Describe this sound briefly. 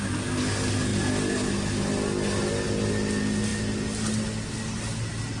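A motor vehicle's engine running nearby with a steady low hum.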